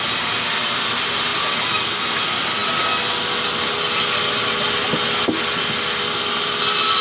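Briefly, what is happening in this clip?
Large vertical band saw cutting lengthwise through a hardwood log fed along its table: a steady, dense cutting noise.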